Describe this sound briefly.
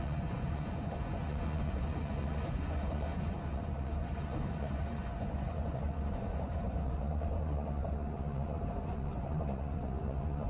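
A passenger train running at speed, heard from inside the carriage.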